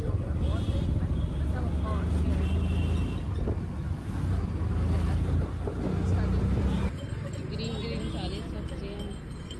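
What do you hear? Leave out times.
Auto-rickshaw riding through street traffic: a loud, steady low engine and road rumble heard from inside the cabin.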